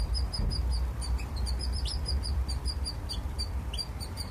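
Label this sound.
finch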